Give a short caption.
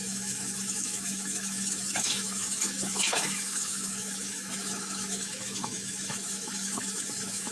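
Prawn curry in coconut milk sizzling steadily in a frying pan.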